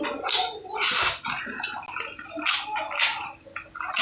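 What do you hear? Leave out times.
Eating sounds: wet chewing and lip smacks, a string of short, sharp clicks at irregular intervals.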